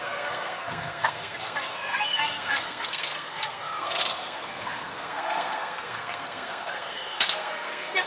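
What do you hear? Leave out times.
Indistinct voices of players and spectators carrying through a large indoor hall.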